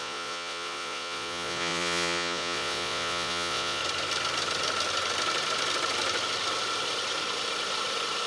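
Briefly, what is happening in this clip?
Small electric drive motor spinning the magnet rotor of a Marinov motor-generator, a steady mechanical running sound with a high tone.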